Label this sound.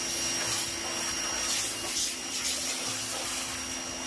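pressure washer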